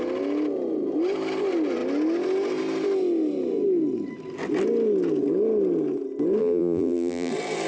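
Electric RC car motor whining, its pitch rising and falling over and over as the throttle is pumped, then winding down abruptly at about seven seconds.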